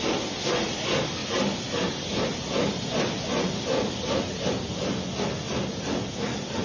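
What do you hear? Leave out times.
Steam locomotive LMS Jubilee 45690 'Leander', a three-cylinder 4-6-0, pulling away.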